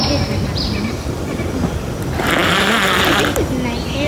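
A cast with a baitcasting reel: a hissing whir of about a second as the spool spins and line pays out, in the second half.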